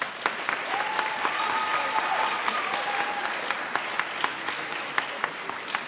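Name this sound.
applause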